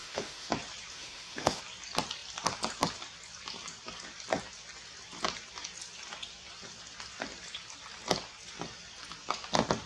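Steady rain falling on forest leaves, a continuous hiss with irregular sharp drips and drop strikes close by.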